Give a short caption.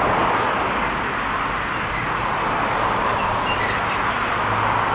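Road traffic passing below, the tyre noise of cars swelling and fading.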